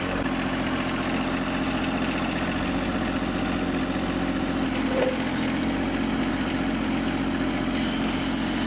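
John Deere 1025R compact tractor's three-cylinder diesel engine running steadily while the backhoe is worked.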